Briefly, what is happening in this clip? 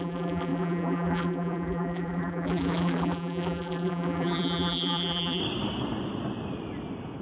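Fireworks going off: a continuous crackle with frequent loud bangs.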